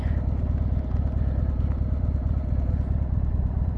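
A Harley-Davidson Sportster 883's air-cooled V-twin idling steadily.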